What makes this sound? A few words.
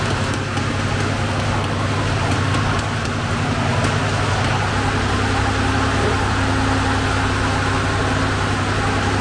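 oven burner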